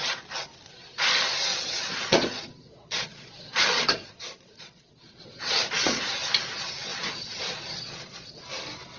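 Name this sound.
wok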